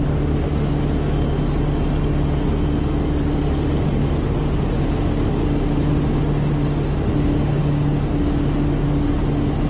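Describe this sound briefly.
Kodiak 100's Pratt & Whitney PT6A turboprop and propeller at takeoff power, heard inside the cabin, through the takeoff roll and the climb. A steady loud drone.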